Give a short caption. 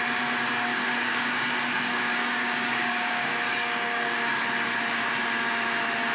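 Sujata electric blender motor running at a steady high speed, blending a thick avocado shake.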